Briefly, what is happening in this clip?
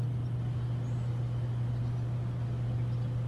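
A steady low mechanical hum, with a few faint, brief high bird chirps now and then.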